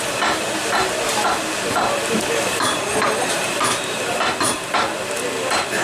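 Butcher's cleaver chopping meat on a wooden chopping block: sharp, irregular knocks about twice a second over a steady background hiss.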